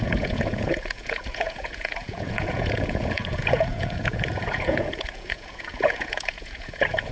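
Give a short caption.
Underwater water noise heard through a GoPro's waterproof housing just below the sea surface.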